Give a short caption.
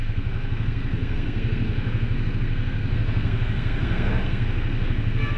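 An engine running steadily at an even pitch, with a few faint clicks and knocks.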